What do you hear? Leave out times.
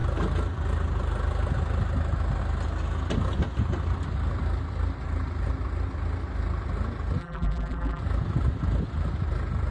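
Sonalika DI 750 tractor's diesel engine running steadily as it pulls a trolley loaded with soil through sand.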